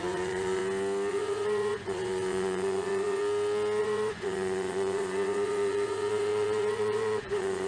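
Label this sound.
race car engine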